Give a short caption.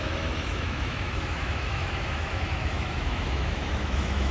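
Road traffic: a steady rush of passing cars and trucks.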